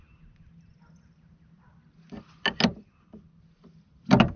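Small open-end wrench turning a car battery's terminal clamp bolt: a few short metallic clicks and scrapes about two and a half seconds in, and a louder knock near the end, over a faint steady hum.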